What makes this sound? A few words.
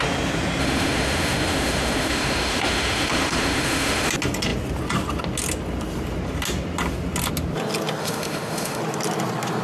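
hand tool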